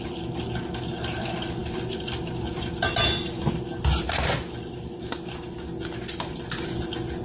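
Metal kitchen utensils clinking against a glass jar and a stainless saucepan: scattered small clicks, then two louder clatters about three and four seconds in, over a steady low hum.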